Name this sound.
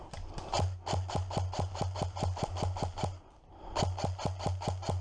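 airsoft gun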